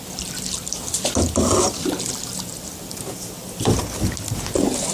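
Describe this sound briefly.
Canoe being paddled through floodwater: paddle strokes swish and splash in the water, with a few sharp knocks on the canoe's hull.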